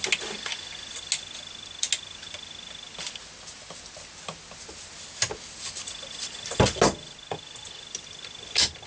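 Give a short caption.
Scattered clicks and knocks from a Husqvarna TC65 two-stroke gearbox being handled as its gear shafts are turned by hand and the shift drum is stepped to select the next gear.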